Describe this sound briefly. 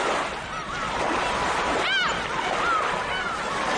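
A flock of gulls calling: many short, arching cries that rise and fall in pitch, overlapping one another over the steady wash of surf.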